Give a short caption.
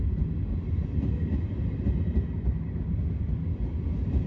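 Class 462 Siemens Desiro HC electric multiple unit running close by: a steady loud rumble of wheels on rail, with scattered clicks over the rail joints and a faint high wheel squeal.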